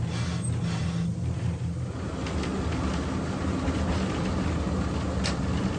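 A small diesel locomotive's engine running steadily, heard from inside its cab as it moves along the line, with a deep, even drone.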